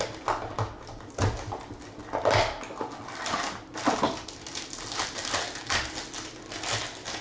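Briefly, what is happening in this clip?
Plastic and foil trading-card pack wrappers crinkling and tearing open, with cards being handled. The sound is a steady run of short sharp crackles.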